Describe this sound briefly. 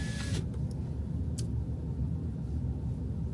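Steady low rumble of a car driving, heard from inside the cabin.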